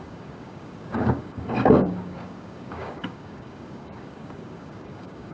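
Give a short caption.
Knocks and clicks of things being handled on a workbench while a tube is readied.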